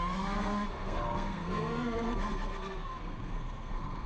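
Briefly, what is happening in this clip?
Motocross dirt bike engine revving hard and easing off again and again, its pitch climbing and dropping as the rider works the throttle and gears around the track, with wind rush on a helmet-mounted microphone.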